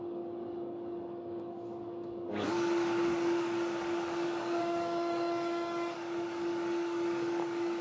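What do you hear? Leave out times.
Triton router mounted under a router table, spinning up and running at high speed with a steady whine while its bit cuts along the edge of a wooden board.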